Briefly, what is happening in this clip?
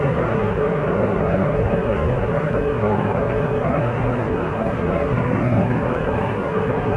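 A car driving at a steady cruising speed: continuous engine and road noise with a steady two-note drone that drifts slightly in pitch.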